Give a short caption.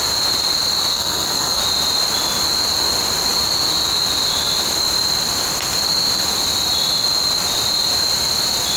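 Woodland insect chorus.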